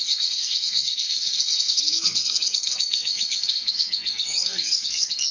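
A flock of lovebirds chattering continuously, a dense stream of rapid, high-pitched chirps overlapping without a break.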